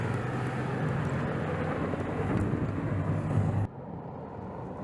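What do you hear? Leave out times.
Ram 2500 Power Wagon's 6.4-liter V8 pickup engine running under load while driving off-road on dirt and gravel, with tyre and road noise. The engine pitch steps up and down.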